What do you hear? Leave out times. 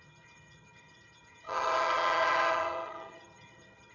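Approaching locomotive's air horn sounding five blasts: three long, one short and a final longer one, ending in the long-long-short-long grade-crossing signal.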